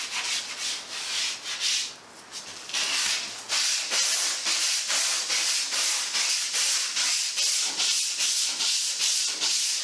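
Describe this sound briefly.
Long sanding block with 60-grit paper scraping over a cured skim coat of Total Fair fairing compound on a boat's bow, worked by hand in quick, even back-and-forth strokes.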